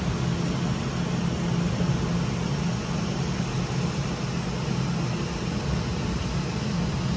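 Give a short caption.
Ship's machinery running with a steady low hum and rumble, with a light hiss over it, during a transit of a canal lock.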